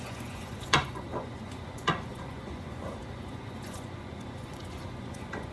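Wooden spatula knocking and scraping against a non-stick frying pan while lifting out pieces of glazed eel: a few sharp taps between about a second and a half and two seconds in, and one faint tap near the end, over a faint steady hiss.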